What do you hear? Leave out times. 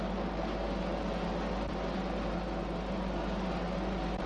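Massed snare drums in a continuous drum roll, with a few steady held tones beneath it, on an old optical film soundtrack with a constant low hum.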